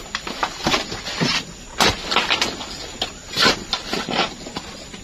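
Leaves and dry banana leaves rustling and crackling as someone pushes through thick undergrowth, in irregular bursts with a few sharper snaps.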